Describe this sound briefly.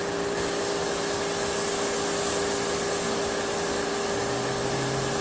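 Spray-painting equipment running: a steady mechanical drone with a constant hum and a hiss of air from the compressed-air spray gun and its air supply.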